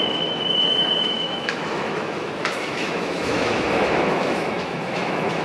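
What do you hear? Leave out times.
Metro station noise.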